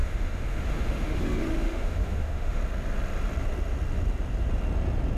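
Motorcycle riding at road speed: steady wind rush over the rider's helmet microphone with the engine running underneath.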